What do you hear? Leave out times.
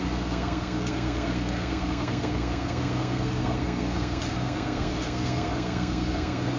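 Steady low engine hum, unchanging throughout.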